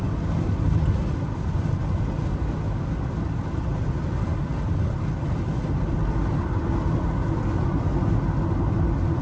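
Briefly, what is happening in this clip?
Steady rumble of a road vehicle in motion, engine and tyre noise heard from inside, holding an even level throughout.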